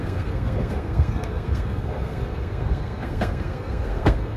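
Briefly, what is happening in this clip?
Passenger carriage of a steam-hauled heritage train rolling along the track: a steady low rumble, with irregular clicks and knocks from the wheels on the rails. It is heard from an open carriage window.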